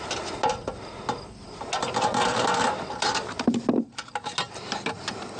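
Hand tin snips cutting through metal drip edge: a series of sharp clicks and crunching snips, densest in the middle, followed by knocks and taps as the cut metal edge is handled.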